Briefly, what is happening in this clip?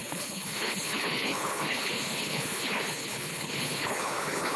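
Oxy-acetylene torch flame hissing steadily as a filler rod is melted into a crack in a steel plate.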